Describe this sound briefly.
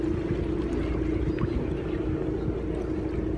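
Tour boat's engine running with a steady hum over a low rumble.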